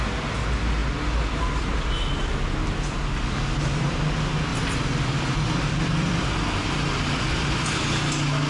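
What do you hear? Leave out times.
City street traffic noise.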